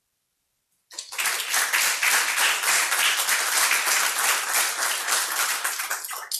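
Audience applauding: the clapping starts about a second in and dies away after about five and a half seconds.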